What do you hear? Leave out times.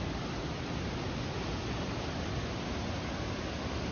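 Waterfall on the Krka River, white water pouring over rocky ledges in a steady, even rush.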